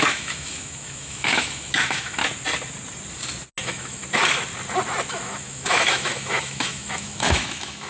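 Long-pole harvesting sickle (SBL M222A) working high on an oil palm: about six irregular rasping, crunching strokes as it cuts into the fronds and stalks, the last one heavier, over a steady high insect buzz.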